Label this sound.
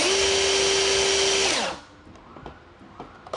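track saw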